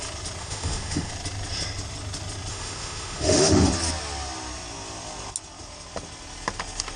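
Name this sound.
engine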